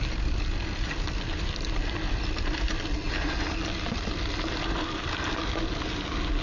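Terravail Rutland 650b x 2.1 gravel tyres rolling and crunching over a dry dirt trail as the bike coasts downhill, under a low rumble and with scattered small clicks and rattles from the bike.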